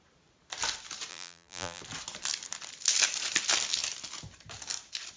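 A Match Attax trading-card packet's wrapper being torn open and crinkled by hand: a short burst of crinkling about a second in, then steady crinkling and tearing that is loudest around the middle.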